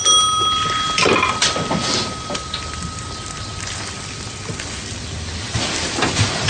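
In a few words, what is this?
bell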